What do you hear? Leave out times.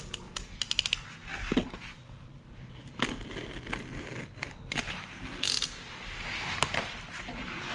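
Craft knife slicing through packing tape and cardboard on a parcel, with the scrape and rustle of the box being handled.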